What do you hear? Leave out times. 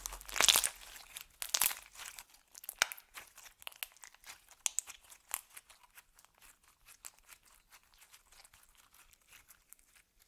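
Hands kneading and squeezing a thick silver slime, which crackles and pops as trapped air is pressed out.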